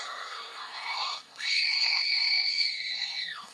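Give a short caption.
High-pitched screaming: wavering cries.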